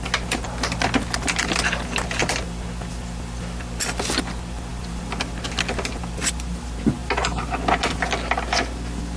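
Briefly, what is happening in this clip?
Scattered metallic clicks and clinks of hands working at a mini metal lathe's compound slide and quick-change tool post, setting the compound to an angle for taper turning, over a faint steady low hum.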